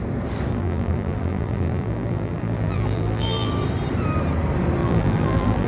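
Steady low rumble of road traffic, with a few faint short high chirps around the middle.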